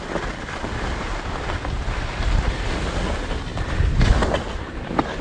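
Wind buffeting the microphone: a steady low rumble and hiss, with a couple of short crunches in the snow near the end.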